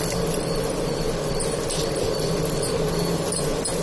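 Spiced biryani gravy of tomatoes, mint and green chillies bubbling in a pan on the heat: a steady low simmering noise with a few faint clicks and pops, two of them about three and a half seconds in.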